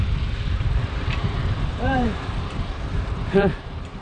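Wind buffeting the microphone of a camera carried on a moving bicycle, as a steady low rush. Two short voice sounds come about two seconds in and near the end.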